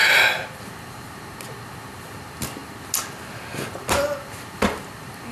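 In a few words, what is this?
person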